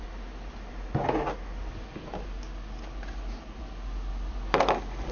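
Small metal camping gear handled on a tabletop: a knock about a second in, then two sharp metallic clinks half a second apart about four and a half seconds in.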